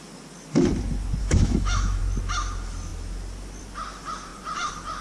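A crow cawing, a short run of caws and then a longer string of them near the end. Two sharp knocks come about half a second in, followed by a low rumble.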